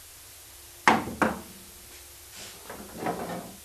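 Steel fuel-tank hold-down strap knocking against the Jeep's sheet-metal tub: two sharp knocks about a second in with a faint ringing after, then a longer clatter near three seconds.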